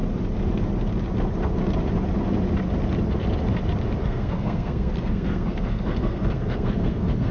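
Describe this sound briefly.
Automatic car wash heard from inside the car: a steady rumble and swish of the rotating brushes and water against the body, growing a little louder.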